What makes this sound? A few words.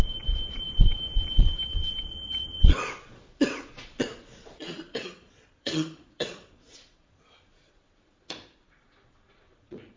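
sound effects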